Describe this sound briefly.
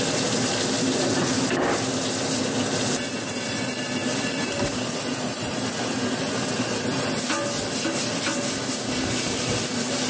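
Kitchen tap running hard onto a cast iron skillet in a steel sink: a steady rush of water that starts and stops abruptly. Shorter, quieter stretches of other kitchen sound are cut in before and after it.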